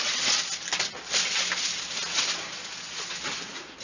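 Aluminium foil crinkling and crackling as a sheet is handled and crumpled, a quick run of crackles that thins out in the last second or so.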